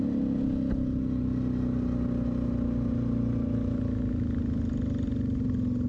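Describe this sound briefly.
Kawasaki KFX 700 V-Force quad's V-twin engine running steadily under way.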